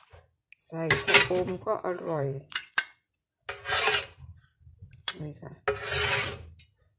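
Ladle scraping and clattering against a pan in a few short bursts as curry broth is scooped out and poured over snails in a bowl.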